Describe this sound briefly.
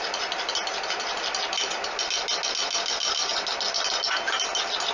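Metal fork whisking grated cheese and pasta cooking water in a glass bowl, the tines clicking rapidly against the glass.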